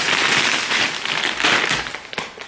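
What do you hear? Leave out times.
Plastic grocery bags and packaging crinkling and rustling as groceries are unpacked.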